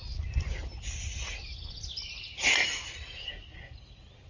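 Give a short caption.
Two 24 kg kettlebells being jerked in a steady set.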